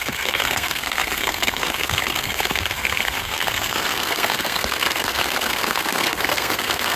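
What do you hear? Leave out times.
Rain pattering on a car's windshield, heard from inside the car: a steady hiss of rain with many small, irregular ticks of drops striking the glass.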